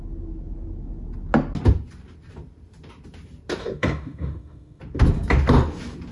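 Kitchen refrigerator door being opened and shut, with knocks and clatter as dishes are taken out. The loudest thump comes near the end as the door closes.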